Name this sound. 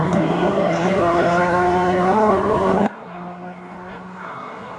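race car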